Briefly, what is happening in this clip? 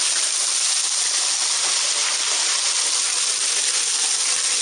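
Small waterfall spilling down a rock face: a steady, hissing rush of falling water.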